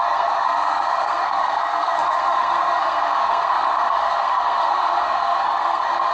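Steady diesel engine idle from a stationary model diesel locomotive's sound decoder, played through its small speaker: an even hum with little bass.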